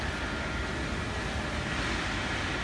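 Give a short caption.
Plastic sheet extrusion line running: a steady machine hum with a strong low drone and a few faint high whining tones.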